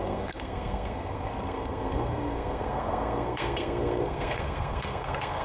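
A few scattered sharp clicks, about three, over a steady low rumble of wind and handling noise, with faint distant voices midway.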